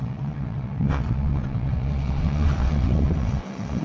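Diesel locomotive engine running as a maintenance-of-way train creeps forward, with gusts of wind buffeting the microphone.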